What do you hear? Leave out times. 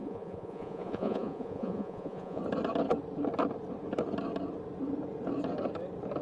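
Sewer inspection camera's push-cable reel turning as the cable is pulled back, with mechanical clicking and rattling over a steady hum.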